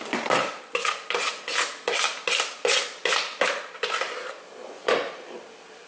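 A small spoon knocking and scraping against a mixing bowl while spooning muffin batter: about a dozen quick strokes, two to three a second, then it stops.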